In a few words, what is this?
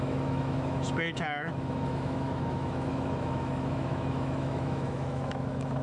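engine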